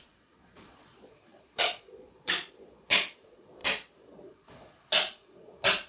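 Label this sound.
magnetic balls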